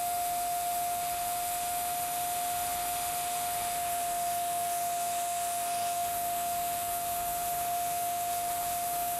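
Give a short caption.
Electric balloon pump running with a steady high whine and rushing air while inflating a plastic inflatable toy.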